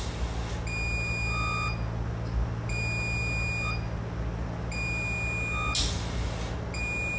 Soundscapes > Indoors
Meat cooler Alarm
I dont know why, but inside the Meat cooler, it makes this beeping while I do inventory audits. recorded with my iphone
alarm, appliances, refrigerator